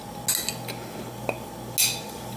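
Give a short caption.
A metal spoon clinking and scraping against a ceramic plate in about five short, separate clicks.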